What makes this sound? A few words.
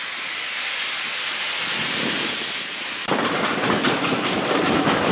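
steam train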